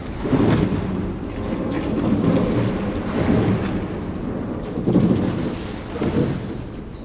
Taplow. Bridge over the Thames.
Rowers on the River Thames passing under the railway bridge (The brick bridge was designed by Isambard Kingdom Brunel and is commonly referred to as 'The Sounding Arch' due to its' distinctive echo).
Taplow, Buckinghamshire, UK, 5 March